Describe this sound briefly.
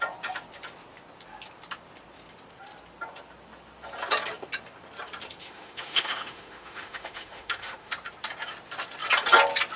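Irregular light clicks, ticks and short rustles of cables and a wiring harness being handled and routed through a scooter frame.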